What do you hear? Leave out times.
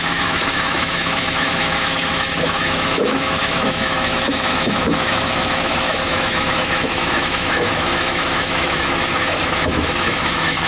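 Chevrolet Beretta's 2.2-litre four-cylinder engine idling steadily in its first minute after a cold start, heard close up under the open hood.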